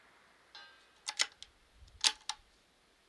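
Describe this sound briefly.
Anschütz 1710 .22 LR bolt-action rifle: its bolt is worked with a short rattle and a few sharp clicks.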